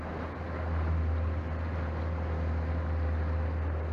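Boat's outboard motor running steadily: a low drone with a faint higher whine, over the wash of choppy water and wind as the small aluminium boat travels.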